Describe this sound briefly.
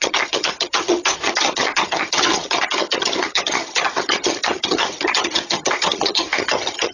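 A child's shoes tapping and stamping on wooden deck boards as he dances.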